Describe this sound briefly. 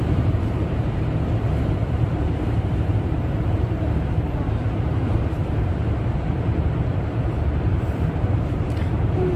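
Steady low rumble of a car heard from inside the cabin, with no sharp events.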